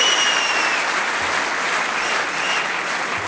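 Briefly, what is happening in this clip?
Concert hall audience applauding steadily.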